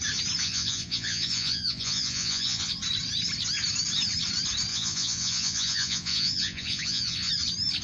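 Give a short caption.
Many small birds chirping and twittering at once in a continuous dense chorus of short high calls.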